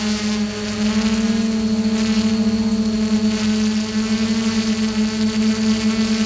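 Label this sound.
drone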